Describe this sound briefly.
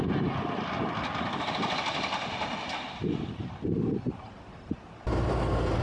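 Arrow Dynamics steel looping coaster train running on its track.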